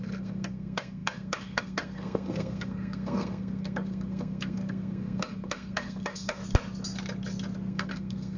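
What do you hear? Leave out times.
Rapid, sharp metal-on-metal taps in irregular bursts as a screwdriver is worked against a stuck exhaust gasket on the heater box flange of a 1971 Volkswagen Beetle, chipping it off. A steady low hum runs underneath.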